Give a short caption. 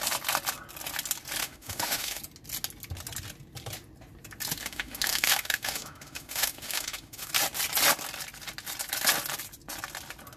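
Foil trading-card pack wrappers being torn open and crinkled by hand, in repeated bursts of crackling rustle.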